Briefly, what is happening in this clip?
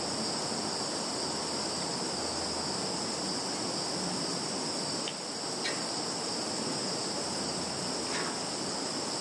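Field insects chirring steadily in a continuous high-pitched buzz over a soft even hiss, with a few faint ticks.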